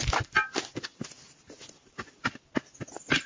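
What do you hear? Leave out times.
Hand hoe scraping and knocking into ashy, burnt soil and charred debris: irregular scrapes and short knocks throughout.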